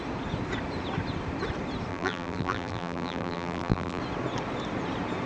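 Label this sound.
duckling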